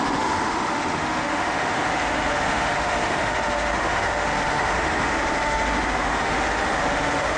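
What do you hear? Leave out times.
Large engine running steadily at idle, with a steady high whine over it.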